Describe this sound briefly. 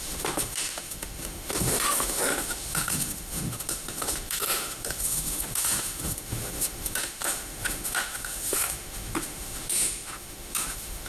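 Irregular plastic and metal clicks and taps from a white plastic Tenda F3 router case being handled and pried apart at its seam with a metal pry tool, the snap-fit shell being levered open.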